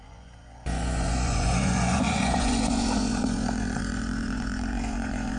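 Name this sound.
pocket bike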